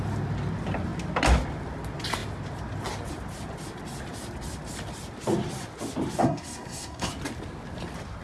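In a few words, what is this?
car door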